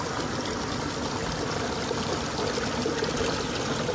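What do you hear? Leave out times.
Water gushing steadily from a pipe outlet into a concrete tank and running down an earth irrigation channel.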